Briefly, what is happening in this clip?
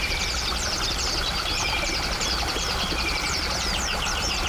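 Several songbirds calling over a steady rush of flowing water.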